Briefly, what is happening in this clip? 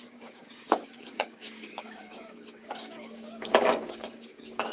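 Steel bricklaying trowels tapping and scraping on fired clay bricks and wet mortar, with bricks clinking as they are set in place: frequent sharp clinks and knocks, and a few longer scrapes.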